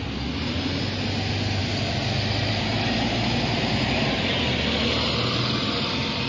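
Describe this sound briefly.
MAN A22 Euro 5 city bus pulling away and driving past, its diesel engine running with a steady low hum.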